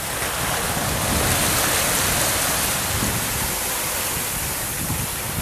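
Sea water rushing and splashing along the hull of a sailing yacht under way, with wind buffeting the microphone; the rush swells louder about a second in.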